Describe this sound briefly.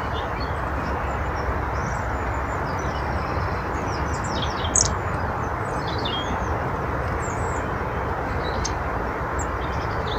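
Small songbirds chirping and calling in short, high notes scattered throughout, over a steady background hiss.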